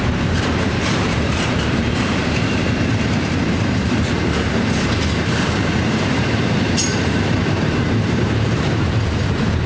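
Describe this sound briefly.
Double-stack intermodal well cars of a long freight train rolling past close by: a steady rumble of steel wheels on the rails.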